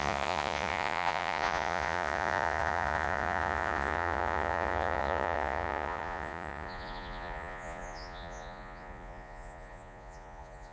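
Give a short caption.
A yellow HST with Class 43 diesel power cars passing at speed.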